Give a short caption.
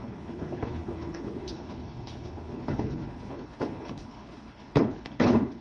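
HO-scale model train running on the layout track.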